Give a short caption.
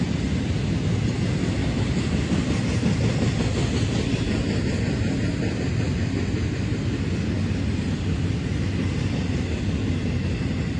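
Florida East Coast freight train's double-stack container well cars and trailer flatcars rolling past, a steady loud rumble of wheels on rail.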